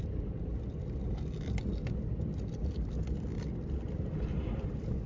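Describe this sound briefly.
A vehicle on the move: steady low road rumble with scattered light clicks and rattles.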